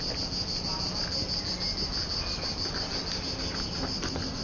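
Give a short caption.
Continuous chorus of cicadas singing in the trees, a steady high-pitched buzz that never breaks.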